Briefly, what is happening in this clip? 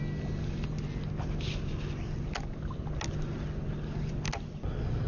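Steady low hum of the bass boat's motor running.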